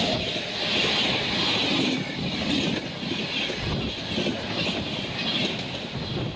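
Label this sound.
train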